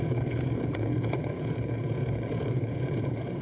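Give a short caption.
Steady low rumble picked up by a camera mounted on a road bike's handlebar while climbing slowly on rough tarmac: road vibration and wind on the microphone.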